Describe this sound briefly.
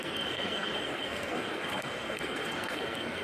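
Steady rush of a river flowing.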